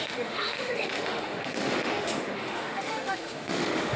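Fireworks going off over a crowd's chatter: a couple of sharp cracks around two seconds in, then a louder, longer burst near the end.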